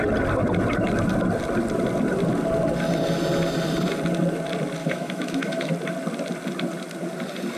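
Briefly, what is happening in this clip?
Underwater ambience.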